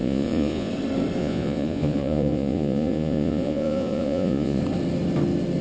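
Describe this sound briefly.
Caterpillar 320D excavator's six-cylinder diesel engine running under load, its pitch shifting as the hydraulics work the boom, swing and bucket, with a faint whine that rises and falls several times.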